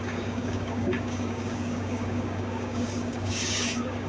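Mostly quiet room tone, then near the end a brief soft rustling hiss as a seasoning packet is tipped up and its spice mix poured into a stainless steel pot.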